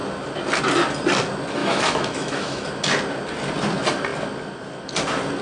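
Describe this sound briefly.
A knife slicing through a baked pizza on a metal pizza pan.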